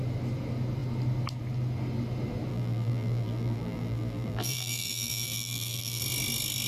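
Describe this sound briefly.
Ultrasonic cleaner bath running over a steady low hum.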